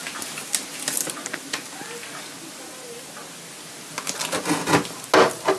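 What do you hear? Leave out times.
Frozen food in plastic bags and tubs being handled and shifted about inside a freezer: crinkling, rustling and small knocks.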